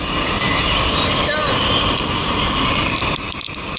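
Outdoor background noise: a steady low rumble, with a few faint high chirps about halfway through.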